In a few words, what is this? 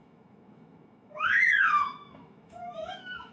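cry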